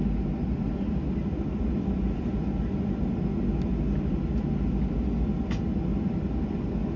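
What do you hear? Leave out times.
Steady low rumble in the cabin of a Boeing 737-700 taxiing, from its CFM56-7B engines at taxi power and the wheels rolling along the taxiway, with a couple of brief faint knocks.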